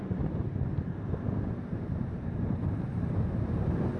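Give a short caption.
Road traffic and wind noise on a bicycle-mounted camera's microphone.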